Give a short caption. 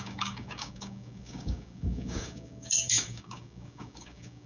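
A dog chewing and crunching food treats: soft, irregular small clicks and crackles.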